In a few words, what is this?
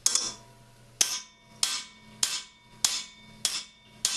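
hammer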